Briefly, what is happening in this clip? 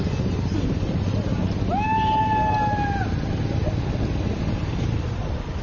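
Motorcycles and traffic running together in a steady low rumble, heard from within a moving procession of bikes.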